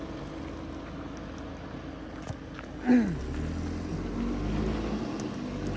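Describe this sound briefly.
Audi TT RS's turbocharged five-cylinder engine running at low revs as the car creeps over rough dirt.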